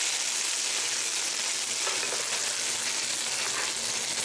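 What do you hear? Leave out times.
Pork chops frying in hot oil in a frying pan, a steady sizzle.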